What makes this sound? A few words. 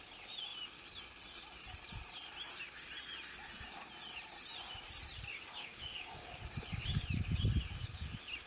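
cricket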